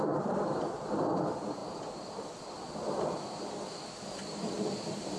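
Thunder rumbling over steady rain: a sudden loud clap at the start, a second peak about a second in, then weaker rolling rumbles.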